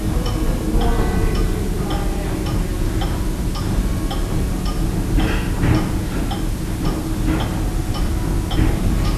Having recorded the church clock chiming from the outside ... what did it sound like from the inside ..? wall clock ticking and chiming ... church clock chiming ... voices ... the heating system knocking ... lavalier mics clipped to a sandwich box lid ...
Whitby, UK